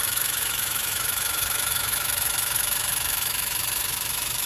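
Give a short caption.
Honda Civic Turbo's 1.5-litre turbocharged four-cylinder (L15B7) engine idling steadily with the bonnet open.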